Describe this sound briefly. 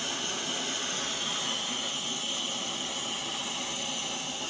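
Handheld torch flame hissing steadily as it is passed slowly over wet acrylic paint to raise silicone cells.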